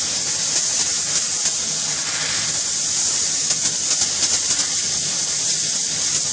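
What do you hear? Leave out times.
Compressed air-assist hissing steadily through the nozzle of a 120 W CNC laser engraver's head while it engraves a plastic phone case, with many short sharp ticks scattered throughout.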